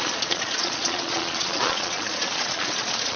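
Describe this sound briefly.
Tap water running steadily into a steel bowl in a stainless sink as a raw squid is rubbed and rinsed by hand in it.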